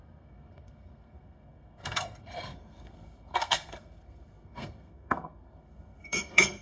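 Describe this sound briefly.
Ceramic plates and bowls clinking and knocking against each other as they are lifted out and set back down, about a dozen separate clinks, one ringing on briefly.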